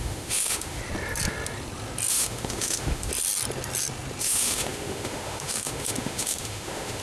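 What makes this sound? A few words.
carabiner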